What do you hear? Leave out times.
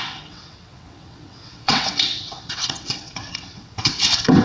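Handling noise from a new smartphone and its box: short knocks and clatters in separate bursts.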